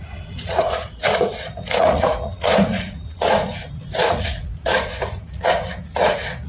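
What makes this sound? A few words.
knife chopping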